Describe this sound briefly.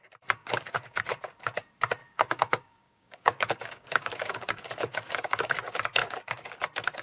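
Steady typing on a computer keyboard.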